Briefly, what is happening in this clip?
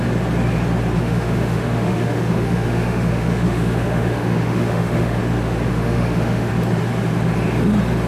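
Air conditioner running noisily: a steady low hum with an even hiss over it.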